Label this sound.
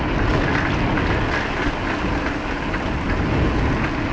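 wind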